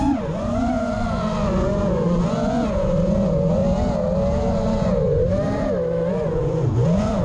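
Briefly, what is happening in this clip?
FPV quadcopter motors and propellers whining. The pitch keeps rising and falling as the throttle changes.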